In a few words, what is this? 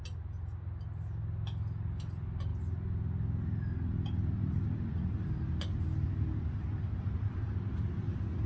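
engine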